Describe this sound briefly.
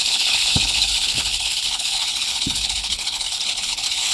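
Basilisk rattlesnake (Crotalus basiliscus) giving a warning rattle with its tail.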